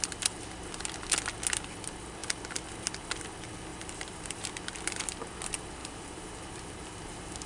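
Plastic bait packaging crinkling and crackling as it is handled, in short scattered bursts over a steady low hum.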